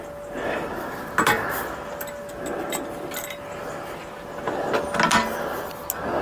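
Small steel workpieces being handled: two sharp metallic knocks about four seconds apart, the second louder, with lighter clinks between, over a faint steady hum.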